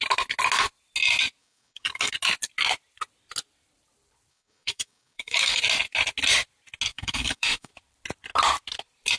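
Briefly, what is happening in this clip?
A dachshund eating dry food from a metal bowl: irregular bursts of crunching and scraping, with clinks against the bowl and short pauses between mouthfuls.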